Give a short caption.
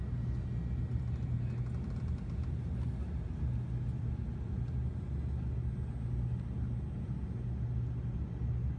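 Steady low rumble inside the passenger cabin of a jet airliner on its descent: engine and airflow noise.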